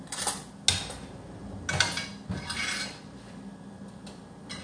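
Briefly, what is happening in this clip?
Kitchen pans and metal utensils clattering: a series of clinks, knocks and short scrapes.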